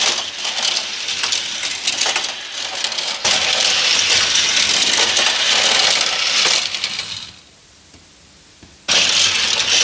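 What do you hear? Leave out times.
Die-cast toy cars clicking and clattering on a plastic parking-garage playset.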